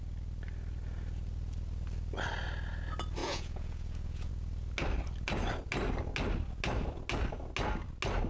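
Hammer blows on metal in quick succession, about three a second through the second half, striking at a rusted-in hub seal that will not come out. A couple of scraping sounds come before the blows, over a steady low hum.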